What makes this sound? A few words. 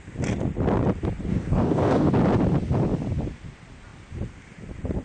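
wind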